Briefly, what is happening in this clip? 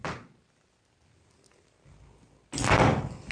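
Irregular thuds and crunches of footsteps on a floor strewn with broken glass and debris, echoing in an empty room.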